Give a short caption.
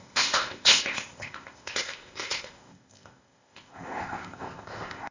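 Metal parts of a hand-cranked bench grinder clinking and knocking as a wire wheel brush, steel washers and a nut are handled and fitted onto the spindle.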